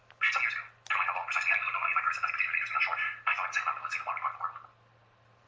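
Audiobook narration played at very high speed through the iPad's speaker: a rapid, thin-sounding stream of speech, stopping about four and a half seconds in.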